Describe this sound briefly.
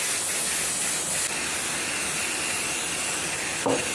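Aerosol spray-paint can hissing steadily as paint is sprayed onto engine parts.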